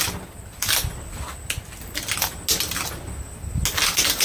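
Copper winding wire being pulled off an alternator stator held in a vise: irregular scrapes and clicks of the wire dragging free, a few at a time with a denser run near the end.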